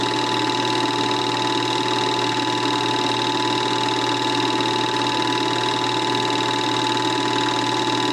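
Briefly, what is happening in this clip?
Film projector running: a steady mechanical whir and clatter with a constant whine, unchanging throughout.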